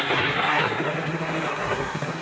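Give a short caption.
A clap of thunder.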